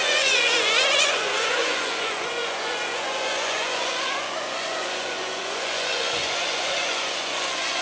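Several nitro RC sedan cars' small two-stroke glow-fuel engines buzzing at high revs, overlapping pitches rising and falling as the cars accelerate and lift around the track. Near the end one engine climbs sharply in pitch as a car speeds up.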